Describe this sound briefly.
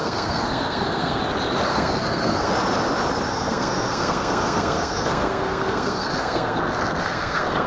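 Wind rushing over the camera on an RC foam plane in flight.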